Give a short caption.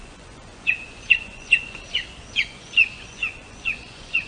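Lesser spotted eagle chick calling.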